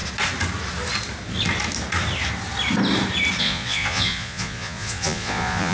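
Long-coat German Shepherd puppy letting out short, high-pitched squeaks and whimpers, mixed with scattered clicks and scuffs as it scrambles on a tabletop.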